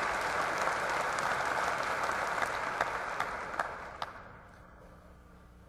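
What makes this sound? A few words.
audience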